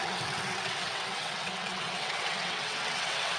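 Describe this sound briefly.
OO gauge model trains running on the layout's track: a steady whirr of the locomotive motors and wheels on the rails.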